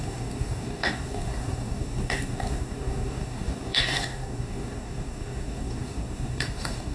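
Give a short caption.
A spoon scraping and tapping against a glass mixing bowl as thick batter is scraped out into a glass baking dish.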